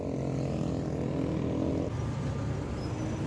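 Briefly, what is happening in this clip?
Road traffic passing close by: the engines and tyres of heavy vehicles such as buses and trucks run continuously.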